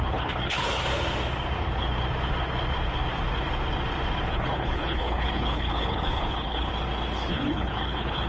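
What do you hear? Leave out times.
1984 Peterbilt 362 cabover's diesel engine running steadily, with a steady high whine over its low rumble.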